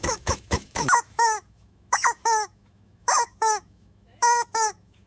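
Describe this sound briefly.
Rubber chicken toy squeezed by hand again and again, giving short squawks that fall in pitch.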